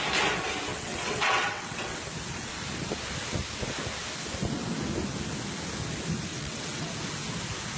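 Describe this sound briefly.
Typhoon wind and driving rain: a dense, steady rush of noise with the wind buffeting the microphone.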